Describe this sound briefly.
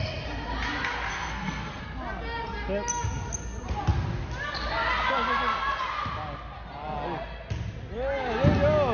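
Volleyballs being struck during play on a hardwood gym court, with players and spectators calling out and talking, all echoing around the hall.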